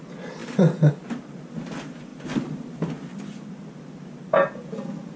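A few faint light knocks of kitchen handling, with two short bits of a man's voice, about a second in and near the end.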